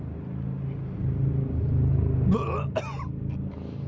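A steady low engine hum, growing somewhat louder toward the middle. About two and a half seconds in, a man chewing an overfull mouthful of durian gives a short cough-like gag.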